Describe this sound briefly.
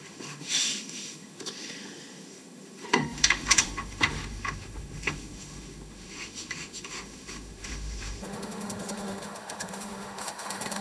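Scattered metallic clinks and knocks of rear disc-brake parts (rotor, caliper, hardware) being handled and fitted by hand.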